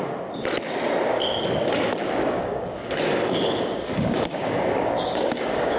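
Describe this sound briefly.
Squash rally.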